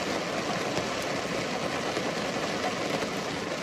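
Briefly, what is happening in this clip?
Steady rain falling: an even hiss of many drops that never lets up.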